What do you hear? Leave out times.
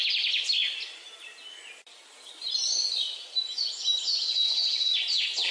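Songbirds singing.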